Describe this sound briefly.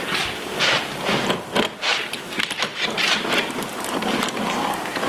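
Hand seam roller pressed back and forth over DuPont flashing tape on Tyvek housewrap along a window jamb: irregular rubbing strokes with small clicks and scrapes.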